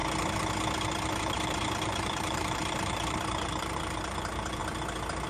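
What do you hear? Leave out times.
DAF XF truck's diesel engine idling steadily with a light clatter, heard through the open front panel.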